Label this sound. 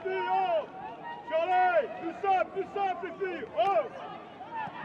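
shouting voices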